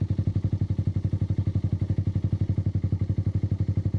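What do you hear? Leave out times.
Suzuki Raider R150's single-cylinder four-stroke engine running steadily through an aftermarket LeoVince muffler: a loud, even exhaust note with no revving.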